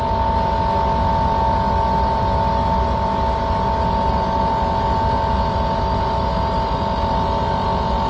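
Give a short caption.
R-410A air conditioner's outdoor condensing unit running steadily: compressor and condenser fan, a constant hum with a high steady whine.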